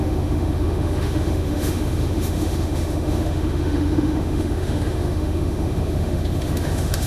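A steady low mechanical hum, with a few faint light clicks scattered through it, mostly about one and a half seconds in and again near the end.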